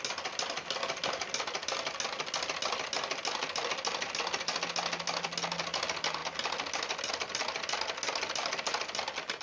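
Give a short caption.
Lego and Duplo model stationary engine running, its plastic crank, flywheel and valve gear making a steady, rapid clatter of clicks.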